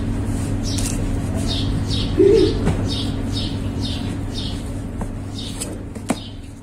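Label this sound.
bird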